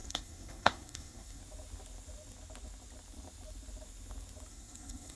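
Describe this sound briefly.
Burning firewood crackling: scattered sharp pops and snaps.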